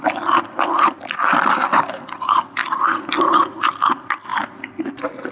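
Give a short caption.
Close-miked chewing and crunching of a McDonald's burger-and-fries meal, with dense mouth sounds. The chews come packed close together for most of the time.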